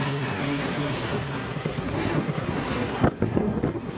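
Rescue speedboat under way: a low steady engine hum under the rush of wind and water. Near the end, wind buffets the microphone in several sharp gusts.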